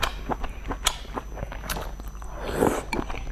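Close-up eating sounds from a person chewing slices of pork in spicy broth: irregular wet smacking clicks, with a longer breathy slurp about two and a half seconds in.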